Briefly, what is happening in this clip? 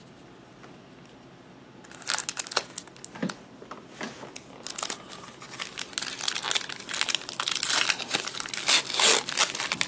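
A 2014 Gypsy Queen baseball card pack's wrapper crinkling as it is torn open.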